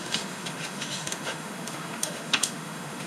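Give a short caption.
Scattered, irregular small metallic clicks and rattles of a bicycle roller chain being handled and lifted onto a chain keeper (dummy hub) clamped in the rear dropouts.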